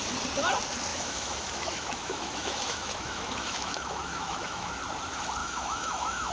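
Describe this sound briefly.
Shallow stream water rushing and splashing against a rocky bank, with faint voices.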